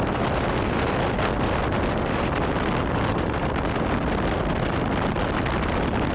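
Steady wind buffeting the GoPro Hero 12's microphone on a moving motor scooter, an even rushing noise with no changes.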